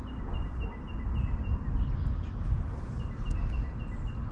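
Wind rumbling on the microphone, while a songbird repeats a quick run of short high notes, about five a second, twice.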